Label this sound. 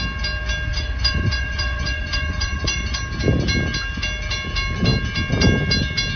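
crossing bell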